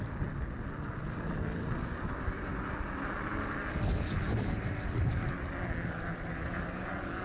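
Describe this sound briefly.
Wind buffeting the microphone and tyres rolling on wet pavement as a Voltbike Yukon 750 fat-tire e-bike rides along, a steady low rumble.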